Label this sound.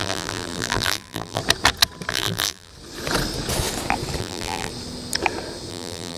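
rifle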